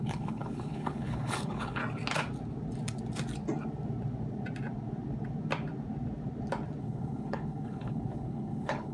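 Small cardboard playing-card box and paper being handled and picked at by fingers: scattered light clicks and crinkles, over a steady low hum.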